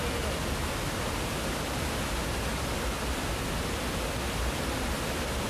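Rushing water of a mountain gorge, a steady, even hiss with no breaks.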